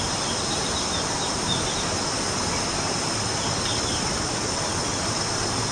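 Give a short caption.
Steady, high-pitched insect chorus, with a few faint short chirps scattered through it.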